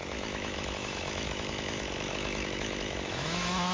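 Stihl MSA 120 C-BQ cordless battery chainsaw running. Its motor whine rises in pitch a little after three seconds in as it speeds up.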